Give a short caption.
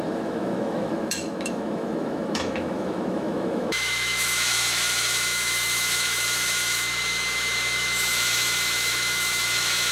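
Steady roar of a propane forge burner, with a few sharp metal clicks as hot steel is worked.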